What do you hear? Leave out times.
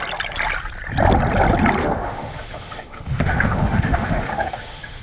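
Scuba diver breathing through a regulator underwater.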